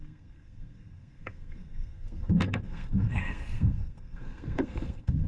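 Sounds aboard a small fishing boat: scattered sharp knocks and clatter, with a brief rush of splashing water about halfway through, over a low rumble.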